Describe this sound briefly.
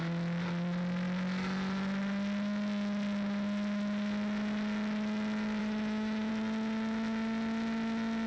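Onboard sound of a track motorcycle's engine pulling hard in third gear.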